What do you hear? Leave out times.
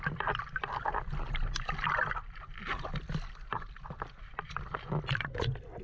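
Seawater sloshing and splashing around a camera at the surface as it dips in and out of the water, with irregular bubbling and sharp crackling clicks.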